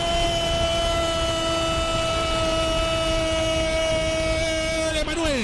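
A radio football commentator's goal call: one long, held shout of 'gooool' on a single high note, dropping in pitch and breaking off near the end, over broadcast crowd noise.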